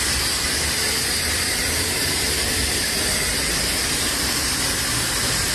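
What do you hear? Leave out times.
Steady hiss with a low hum underneath from car-wash equipment running, unchanging throughout.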